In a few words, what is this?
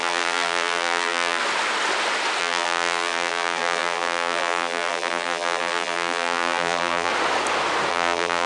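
river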